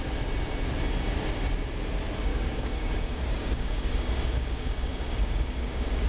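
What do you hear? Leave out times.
Steady flight-deck noise of a C-17 Globemaster III in flight: a deep, unbroken rumble of its four turbofan engines and rushing air, with faint steady whining tones above it.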